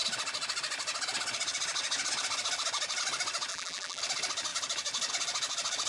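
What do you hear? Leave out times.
Treadle fretsaw cutting scrollwork in a thin wooden panel: the blade's fast, steady reciprocating rasp.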